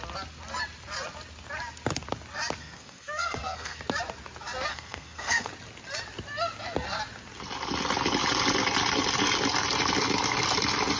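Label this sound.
geese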